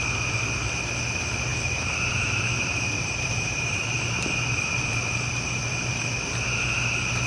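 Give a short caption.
Night chorus of crickets and other insects.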